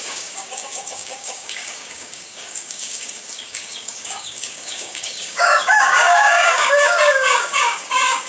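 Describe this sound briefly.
Chickens clucking and cackling in loud repeated bursts.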